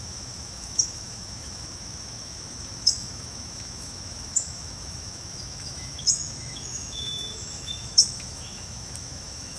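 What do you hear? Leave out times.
Steady high-pitched insect chorus.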